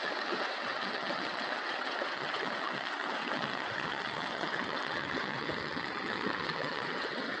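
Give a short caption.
Mountain stream tumbling over rocks in small cascades: a steady rush and splash of water.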